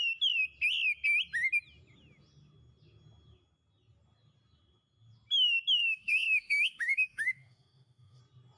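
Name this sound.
magpie-robin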